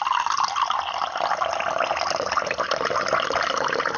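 Water pouring steadily from a plastic water jug into a glass tumbler, filling it.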